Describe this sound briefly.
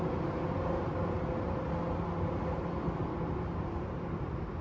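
MTR M-train motor car running, heard inside the cabin: a steady low rumble of wheels on track with a whine from the traction motors that drifts up and down in pitch. The whine is the unusual howl this car has had since its overhaul.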